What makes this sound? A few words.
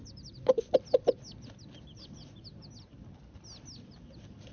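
chicken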